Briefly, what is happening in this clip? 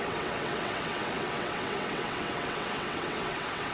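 Soyuz rocket launch: a steady low rumbling noise with a faint hum while the rocket sits on the pad.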